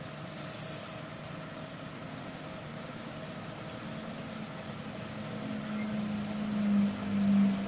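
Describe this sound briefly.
Bus engine idling, heard from inside the bus: a steady hum with a faint constant whine.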